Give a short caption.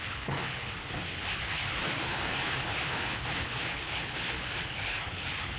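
Chicken, onion and capsicum frying in a wok over a gas flame.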